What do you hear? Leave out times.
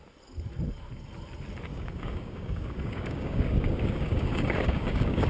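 Wind rushing over the camera microphone and a mountain bike's tyres and frame rattling over a rocky dirt trail.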